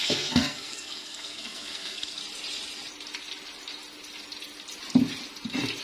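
Marinated chicken pieces frying in oil in a pan over low heat, a steady sizzle. The sizzle drops sharply less than half a second in and goes on faint, with a few knocks against the pan, two of them about four and a half and five and a half seconds in.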